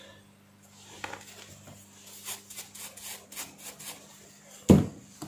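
Small plastic hair-trimmer head parts being handled and rubbed clean: a run of light scraping and clicking, then one sharp knock about four and a half seconds in.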